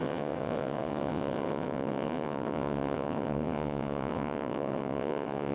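Nine BAE Hawk T1 jets flying overhead in close formation: a steady jet-engine noise from their turbofans.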